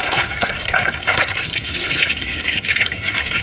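Water poured from a plastic mineral-water bottle into the clear plastic water tank of a Nescafe Dolce Gusto coffee machine: a continuous pour with irregular splashing as the tank fills.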